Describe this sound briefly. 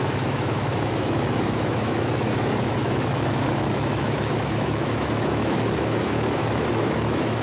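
The twin Rolls-Royce Merlin V-12 engines of a de Havilland Mosquito run steadily together on the ground, propellers turning.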